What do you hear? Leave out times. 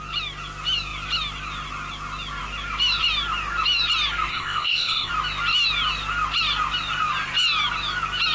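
Gulls calling at a harbour.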